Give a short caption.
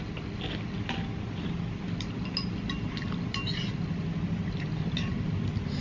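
Eating sounds.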